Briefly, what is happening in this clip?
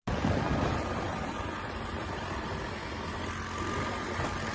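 Polaris RZR side-by-side's engine running under way over sand, loud and close, heard from the driver's seat.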